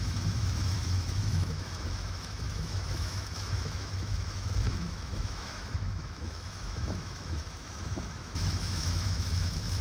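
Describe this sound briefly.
A car driving on a rain-soaked road in heavy rain: steady rumble of tyres on the wet road, with the hiss of rain and spray.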